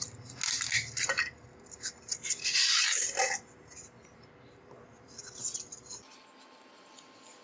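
Hands rubbing and handling a polystyrene foam block and its paper template: two spells of scratchy rubbing, the second louder and peaking about three seconds in.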